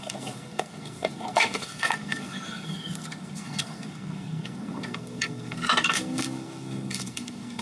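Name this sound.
heat gun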